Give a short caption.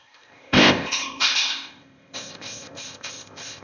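Aerosol can of coloured galvanising spray paint hissing.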